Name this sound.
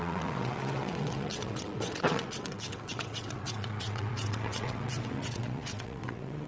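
screwdriver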